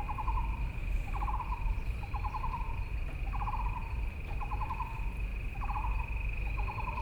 內湖區湖濱里, Taipei City - Community and Parks
Frogs sound, Insects sound, Birdsong, Dogs barking, Traffic Sound
Taipei City, Taiwan, 4 May 2014